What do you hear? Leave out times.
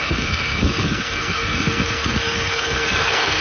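Radio-controlled scale Bell 412 model helicopter hovering: its four-blade main rotor beats steadily over a constant high whine from the drive.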